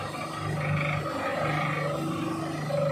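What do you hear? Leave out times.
Sachet-shredding grinder, driven by a 5000-watt electric motor through a WPA 120 worm gearbox, running under load as it chews plastic shampoo and lotion sachets. A steady low drone with rough grinding over it that swells and eases.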